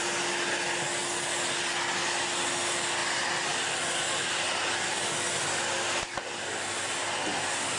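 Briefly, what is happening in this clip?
Henry cylinder vacuum cleaner running steadily, a constant motor hum with a steady whine in it, while its floor tool is pushed over a wooden floor. A few brief clicks come through.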